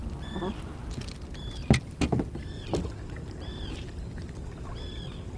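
Handling noise in an inflatable boat as a hooked perch is brought in: a few sharp knocks over a steady low rumble of wind and water. A short high chirp repeats every second or two throughout.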